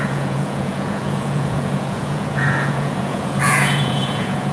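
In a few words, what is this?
crow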